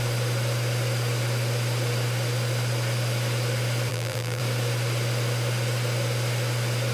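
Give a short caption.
A steady low hum with a faint even hiss underneath, unchanging throughout, with no other sounds.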